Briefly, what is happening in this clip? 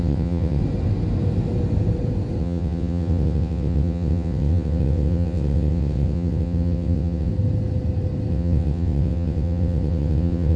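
Jet airliner cabin noise heard from a window seat over the wing while descending to land.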